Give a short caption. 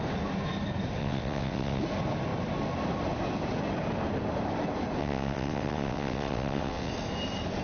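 Intermodal freight train's container cars rolling past: a steady loud rumble of steel wheels on rail, with a few brief faint high wheel squeals.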